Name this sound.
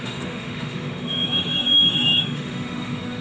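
beep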